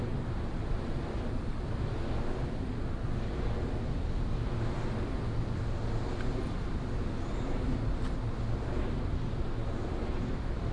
Zhunan Township, Miaoli County - wind and Wind Turbines
Seaside bike lane, wind, Wind Turbines, Binaural recordings, Sony PCM D100+ Soundman OKM II